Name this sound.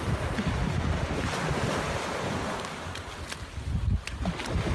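surf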